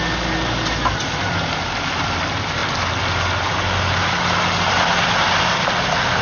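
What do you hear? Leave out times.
Scania P360 tipper truck's 9-litre five-cylinder diesel running as the truck drives slowly, with tyre noise on the wet yard surface growing louder as it comes closer. A few light clicks are heard.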